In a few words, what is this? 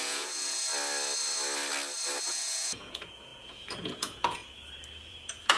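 milling machine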